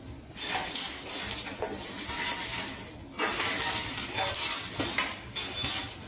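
Roasted peanuts and garlic chips stirred with a metal spoon in a stainless steel colander: the nuts rattle and scrape against the metal in three stretches, with a few sharp clicks, and cut off abruptly near the end.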